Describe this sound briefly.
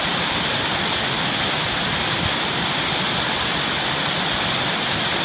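River water rushing steadily over a low stone weir and through rapids.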